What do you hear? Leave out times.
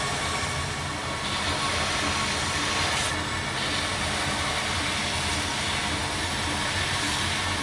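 Belt grinder running while a Timascus (layered titanium) pocket clip is ground on the belt over a small contact wheel. The steady motor hum carries a grinding hiss that drops away briefly a few times.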